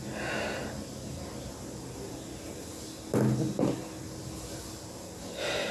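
A person breathing audibly, with a soft intake near the start and another near the end, and two short, loud puffs of breath about half a second apart in the middle.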